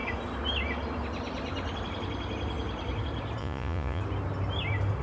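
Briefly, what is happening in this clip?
Outdoor ambience.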